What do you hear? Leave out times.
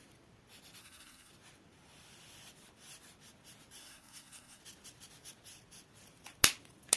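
Felt-tip marker scratching across paper in runs of short back-and-forth colouring strokes.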